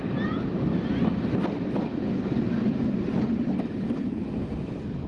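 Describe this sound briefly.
Class 121 single-car diesel multiple unit running along jointed track, its underfloor diesel engine rumbling and its wheels clicking irregularly over the rail joints.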